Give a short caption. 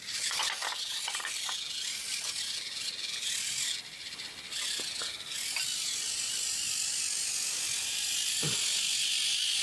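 Losi Micro Trail Trekker RC crawler's small electric crawler motor and gears whining as it drives.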